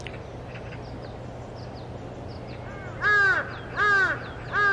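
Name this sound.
crow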